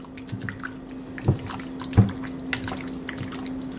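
Hand squishing raw chicken pieces through a thick curd, turmeric and salt marinade in a glass bowl: irregular wet squelches and clicks, with two louder knocks about one and a half and two seconds in. A steady low hum runs underneath.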